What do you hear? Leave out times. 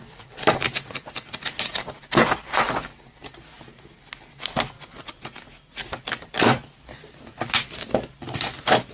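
Close-up ASMR paper sounds from a ring-binder notebook: blank pages rustling and being turned, with irregular light taps and a few sharp clicks.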